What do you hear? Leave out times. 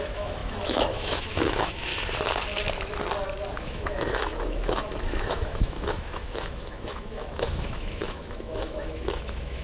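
Close-miked chewing of a mouthful of laphing, with irregular crunches, wet mouth sounds and swallowing. A few sharper crunches stand out.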